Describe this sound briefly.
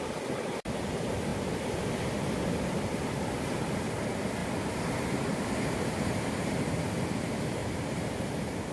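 Sea surf breaking and washing over coastal rocks.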